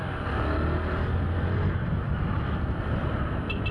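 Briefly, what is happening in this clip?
Honda CG 150 Fan's single-cylinder four-stroke engine pulling away from a stop.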